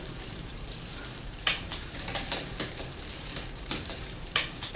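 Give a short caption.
Mountain bike drivetrain being turned by hand: the chain runs over a narrow-wide oval chainring while the rear hub's freewheel ratchets and clicks.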